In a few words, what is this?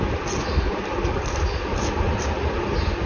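scissors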